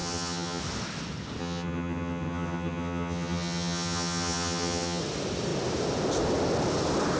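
Steady rushing roar of a railway snowplough, pushed at speed by steam locomotives, driving into a deep snowdrift and blasting the snow aside. It grows a little fuller toward the end.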